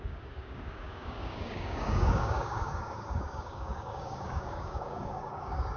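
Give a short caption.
A car driving past on the road.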